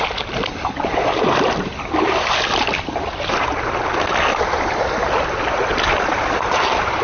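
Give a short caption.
Footsteps wading through a shallow, rocky creek in flip-flops, each step splashing and sloshing the water.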